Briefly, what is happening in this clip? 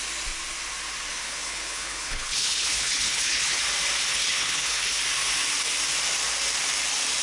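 N-gauge model trains running on the layout's track: a steady whirring hiss of the small motors and wheels.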